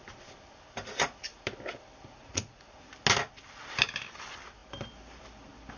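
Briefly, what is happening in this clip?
A run of short taps and knocks.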